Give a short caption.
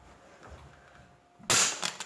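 A Nokia 107 feature phone hitting a hard floor.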